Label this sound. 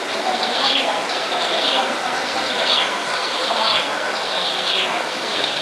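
animal chirp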